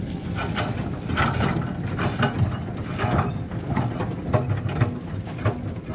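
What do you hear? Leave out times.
A heavy vehicle engine running steadily.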